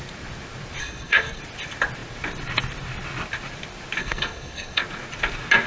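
Irregular clicks and knocks of a spinning rod and reel being handled as a small fish is reeled up and swung aboard, over a low steady hum.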